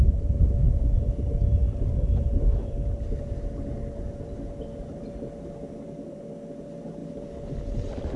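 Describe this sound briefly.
Small electric motor, most likely a boat's trolling motor, giving a steady high whine, under a low wind rumble on the microphone that swells and fades.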